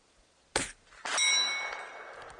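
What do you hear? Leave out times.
Suppressed .22 LR bolt-action rifle firing Remington Thunderbolt rounds.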